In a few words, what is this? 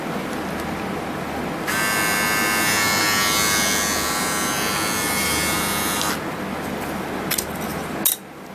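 hair trimmer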